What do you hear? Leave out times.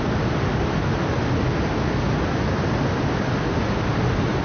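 Steady rush of a mountain stream flowing over rocks.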